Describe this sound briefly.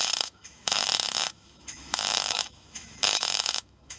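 MIG welder laying heavy tacks along a butt-welded floor patch on a car's underside.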